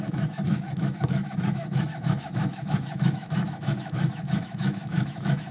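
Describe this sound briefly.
A few scattered taps.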